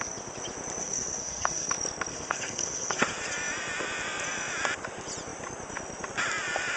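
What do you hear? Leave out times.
Insects trilling steadily at a high pitch.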